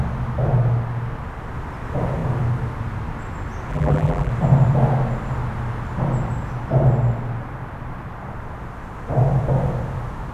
Court-St.-Étienne, Belgique - N25 à Suzeril
A dense trafic on the local highway, called N25. The bangs sounds are coming from a bridge.
Belgium, 3 October